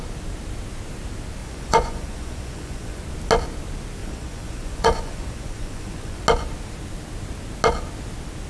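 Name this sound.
practice pad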